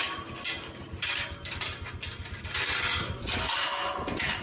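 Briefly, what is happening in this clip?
Rusty steel chain rattling and clanking against a metal tube livestock gate as the gate chain is worked loose, a busy run of clinks and knocks for most of the stretch.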